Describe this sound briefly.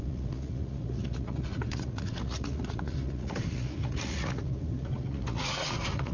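Sheets of paper sliding and rustling against the plastic multipurpose feeder tray of a Lexmark XM7355 printer, with faint clicks over a low room hum.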